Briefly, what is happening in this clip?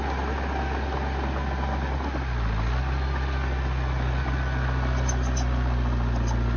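Heavy earthmoving machine's diesel engine running steadily.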